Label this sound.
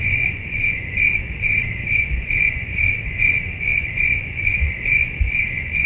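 cricket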